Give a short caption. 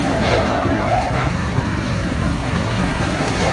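Steady road traffic on a busy highway, with cars, motorbikes and trucks passing close by.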